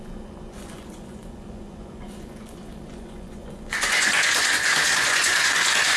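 Ice rattling hard in a cocktail shaker, a loud, rapid, even rattle starting about four seconds in, as a margarita is shaken.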